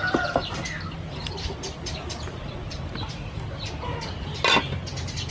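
Chickens clucking in the background, with a couple of light knocks about half a second in and one short, loud clank about a second before the end as a stainless steel lid is set on a cooking pot.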